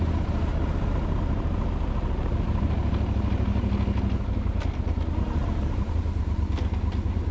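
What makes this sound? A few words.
engine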